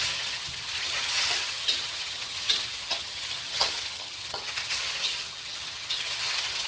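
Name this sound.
frying food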